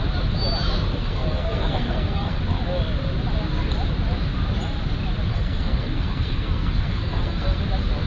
水萍塭公園, Tainan City - Old man and swing
in the Park, Old man chatting, Children play area, swing sound
Tainan City, Taiwan, 18 February 2017, 15:21